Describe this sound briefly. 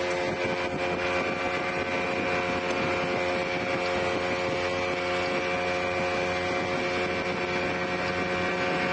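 Speedboat's outboard motor running at a steady pitch over the rush of water and wind on the microphone.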